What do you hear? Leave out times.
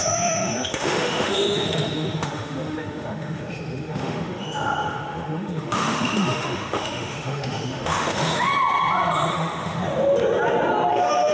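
Badminton rally in a large indoor hall: racket strings hitting the shuttlecock again and again, with players' footwork thudding on the court and voices calling out.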